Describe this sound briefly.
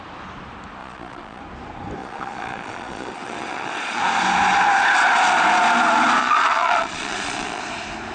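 BMW E46 saloon's engine revving hard and rising and falling in pitch as it is driven flat out through a cone course.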